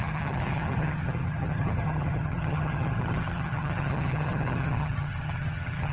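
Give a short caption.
Ursus C-360 3P tractor's diesel engine running steadily under load while pulling harrows across dry ploughed ground, with a constant low engine note.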